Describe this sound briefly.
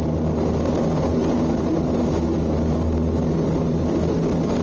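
Twin outboard motors running steadily under load, towing a boat on a taut line. A constant deep engine drone that holds the same pitch throughout.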